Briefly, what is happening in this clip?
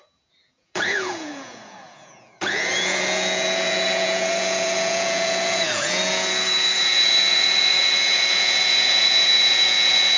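smarock S10 Pro dual-cup handheld mattress vacuum cleaner motor.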